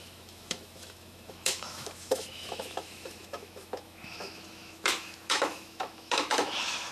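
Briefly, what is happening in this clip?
Hand screwdriver turning screws into a plastic vacuum-cleaner housing, with scattered clicks, taps and light scraping of the tool and plastic parts.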